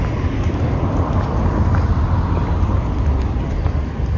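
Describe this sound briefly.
Town street ambience: a vehicle passes.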